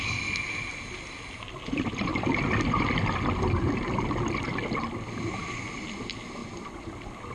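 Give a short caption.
Scuba diver breathing through a regulator underwater: a hissing inhale.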